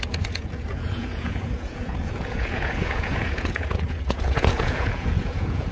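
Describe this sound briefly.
Mountain bike riding along a dirt trail: a steady rumble of wind on the microphone and tyres on the dirt.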